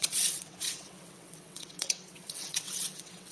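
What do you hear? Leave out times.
A snap-off craft knife cutting through a foam-board sheet along traced lines. It makes a string of short, irregular scratchy crunches and rips with brief pauses between strokes.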